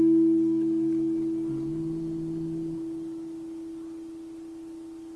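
Acoustic guitar chord left ringing after a strum and slowly dying away, one note sustaining clearly after the others have faded.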